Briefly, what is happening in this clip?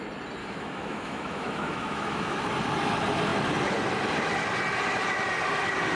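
Passenger train passing through the station at speed.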